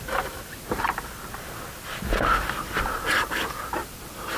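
Wiring harness cables being pulled through behind the car's plastic console and dash trim: faint, irregular rustling and scraping of cable against plastic, with a louder knock about halfway through.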